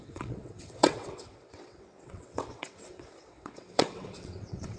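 Tennis rally: a racket striking the ball with a sharp loud hit about a second in and another about four seconds in, with a fainter hit from the far end of the court between them.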